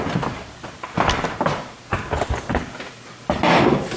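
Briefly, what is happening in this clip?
Kitchen handling noises: a glass storage bowl with a plastic lid is taken from the fridge, set down on the counter and its lid pulled off, making about five sharp knocks and clunks with lighter clicks between.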